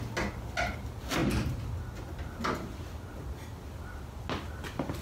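Scattered, irregular clicks and knocks of hand work on a car's body metal around the cowl and windshield base, with one louder knock about a second in.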